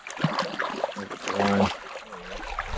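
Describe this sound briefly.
Shallow creek water running over stones.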